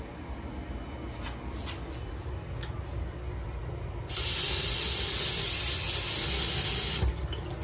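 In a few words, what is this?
tap water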